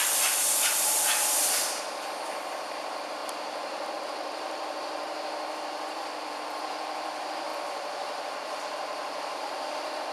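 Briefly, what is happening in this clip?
CNC oxy-fuel cutting torch giving a loud, steady hiss of gas and flame.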